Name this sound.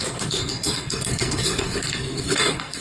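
cutlery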